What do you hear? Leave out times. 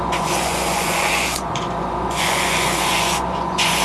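Airbrush spraying paint onto a fishing lure: a hiss that comes in short bursts with three brief pauses as the trigger is pressed and released, over a steady low hum.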